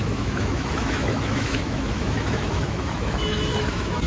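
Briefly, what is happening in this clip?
Fast-flowing floodwater rushing and churning, with wind rumbling on the microphone.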